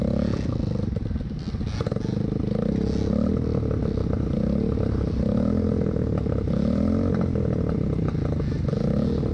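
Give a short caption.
Dirt bike engine revving up and down over and over.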